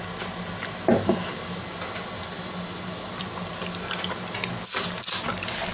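A glass jar set down on a wooden cutting board with a short knock about a second in, then two sharp clicks and a few lighter ones near the end as a metal jar lid is handled, over a faint low hum.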